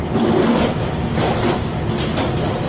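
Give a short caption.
Steady hum of a commercial kitchen's ventilation.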